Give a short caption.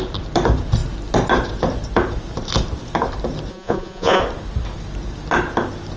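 Garlic cloves being pounded to crush them.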